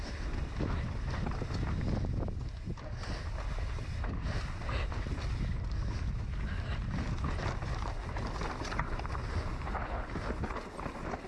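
Wind buffeting the microphone during a fast mountain-bike descent, a steady heavy rumble, with the tyres rolling over dirt and rock and short knocks and rattles as the bike goes over bumps.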